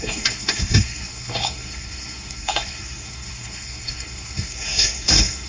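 A few faint, scattered clicks in the first few seconds, then one sharp, louder click about five seconds in: computer mouse and keyboard clicks while code is copied and pasted in an editor.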